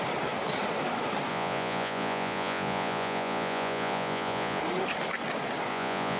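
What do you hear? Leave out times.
Shallow stream running steadily over rocks, with a few faint ticks over the water sound.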